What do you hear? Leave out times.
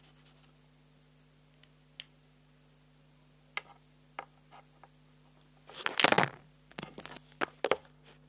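Handling noise from mini markers and their case.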